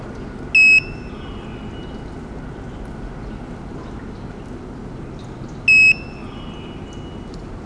Gr.Märkerstr., Halle (Saale), Deutschland - silent street, communicating devices
A silent street on a rainy and cold Monday evening. Devices with unclear funtion seem to communicate, it looks like a locking system. After 2min it triples its frequency
(Sony PCM D50, internal mics)
Halle (Saale), Germany